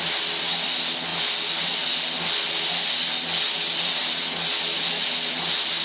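Haas CNC mill high-speed milling 1018 steel with an Iscar carbide end mill, the spindle at over 11,000 rpm: a loud, steady, high-pitched cutting noise with a lower tone that rises and falls as the tool moves through the cut.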